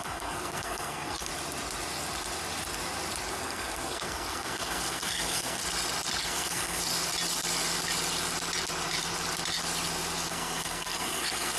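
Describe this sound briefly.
Bacon sizzling and spattering in a small frying pan on a single-burner cartridge gas stove, with frequent sharp crackles.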